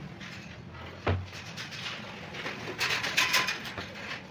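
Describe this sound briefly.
A glass pane being handled and laid flat on a wooden workbench.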